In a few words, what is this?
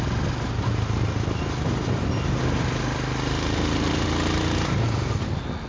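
motorcycle engine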